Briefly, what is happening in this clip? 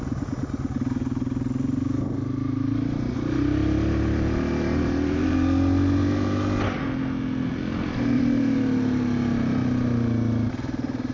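Dirt bike engine running hard as it is ridden, its pitch climbing and dropping again and again with throttle and gear changes.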